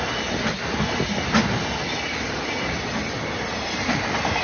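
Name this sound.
freight train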